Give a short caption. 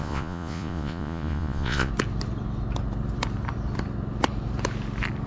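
Scattered light clicks and rattles of plastic bait tubs and wafters being handled, over a steady low hum.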